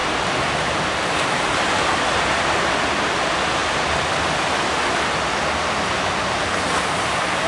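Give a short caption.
Surf breaking on the beach: a steady, even rush of water.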